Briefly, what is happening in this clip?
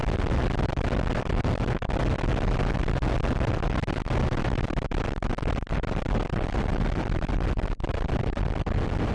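Yamaha YBR-Z's 125 cc single-cylinder four-stroke engine running steadily at road speed, mixed with heavy wind rush on the handlebar-level microphone. The sound is loud and constant, close to overloading the recording.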